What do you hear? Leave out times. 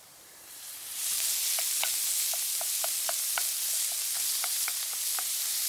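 Food frying in hot oil in cast-iron skillets on a propane camp stove: a steady sizzle with the clatter of a skillet being tossed and stirred.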